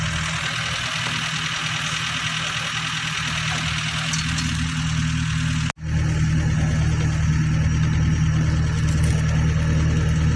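Safari jeep's engine idling steadily under a steady high hiss. The sound cuts out for an instant about five and a half seconds in, then resumes.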